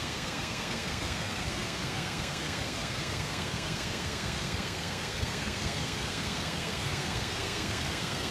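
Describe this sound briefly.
Water from a dam's opened emergency spillway gates gushing out in a huge jet: a steady, unbroken rush of water.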